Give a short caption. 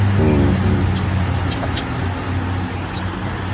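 Steady low machine hum throughout, with a few light clicks.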